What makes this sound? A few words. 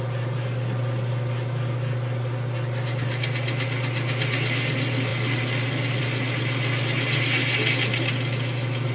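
drill press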